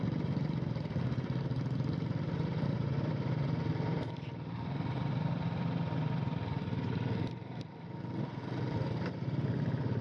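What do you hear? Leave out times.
Royal Enfield 350's single-cylinder engine running steadily as the motorcycle labours uphill in first gear on a rough, wet stony road.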